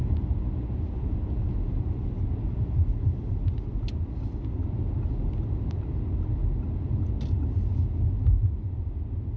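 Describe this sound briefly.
Steady low rumble of road and engine noise inside the cabin of a moving car, with a few faint brief ticks.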